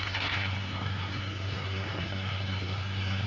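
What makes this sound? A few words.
paper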